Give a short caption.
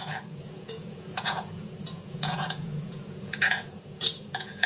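Metal spoon scraping and clinking against the cups of an appe pan as cooked appe are prised out one by one, with a steady low hum underneath.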